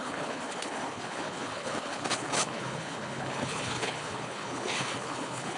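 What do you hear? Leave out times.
Steady rush of river water flowing over rocks, with scattered light clicks and knocks from the RC rock crawler bumping over the boulders.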